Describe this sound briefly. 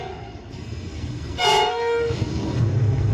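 A 2800 class diesel locomotive's air horn sounds a chord in a run of short toots.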